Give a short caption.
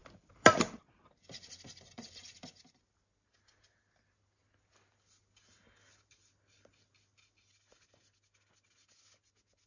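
A metal finish tin being levered open with a small tool: a few clicks and scrapes.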